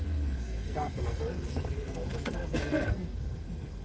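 A car door's latch clicks open about two and a half seconds in, with people talking nearby and a steady low rumble underneath.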